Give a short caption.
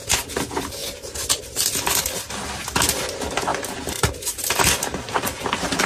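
Hands crushing and crumbling dyed gym chalk blocks: irregular dry crunches and sharp cracks as chunks break, with gritty rustling of powder in between.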